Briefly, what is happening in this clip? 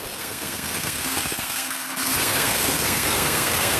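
Motorized maize sheller running while cobs are fed in: a loud, even rattling rush of kernels being stripped and thrown out, dipping briefly a few times.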